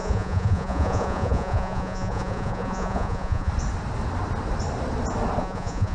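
Steady low background rumble with short, high chirps about once a second, as from a small creature outdoors.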